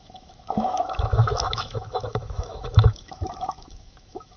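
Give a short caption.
Water sloshing and gurgling around a camera's dive housing as it moves at and under the surface, in irregular bursts.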